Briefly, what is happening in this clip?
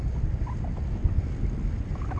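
Wind buffeting the microphone of a handlebar-mounted action camera on a moving bicycle: a steady low rumble.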